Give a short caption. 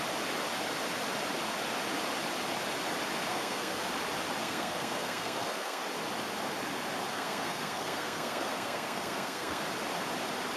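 River water rushing steadily over a small cascade.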